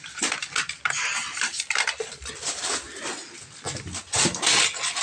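Irregular clicks, knocks and light clattering of small hard objects being handled, with a louder scraping rustle shortly before the end.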